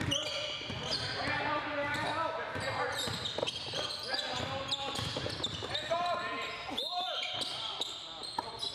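Basketballs bouncing on a hardwood gym floor amid players' shouts and chatter, echoing in a large gymnasium.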